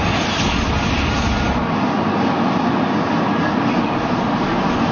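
Maglev train running past at high speed: a loud, steady, jet-like rushing noise, its deep rumble thinning out about two seconds in.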